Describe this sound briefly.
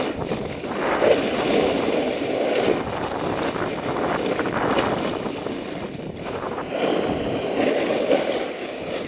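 Ski edges scraping and hissing over hard, wind-crusted snow on a downhill run, mixed with wind rushing across the camera microphone.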